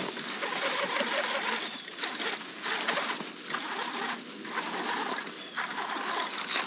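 Baitcasting reel cranked steadily, whirring with uneven surges, as a hooked small largemouth bass is reeled in.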